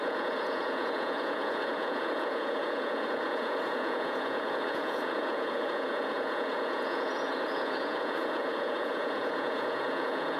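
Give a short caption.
Large-scale garden-railway diesel locomotive running, a loud, steady engine-like noise that holds unchanged throughout.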